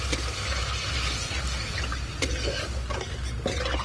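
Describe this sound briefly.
Metal spatula stirring a potato and fish curry in an aluminium wok, with light clicks and scrapes against the metal, over a sizzle from the freshly added spice water hitting the hot fried spices. The sizzle fades as the liquid settles.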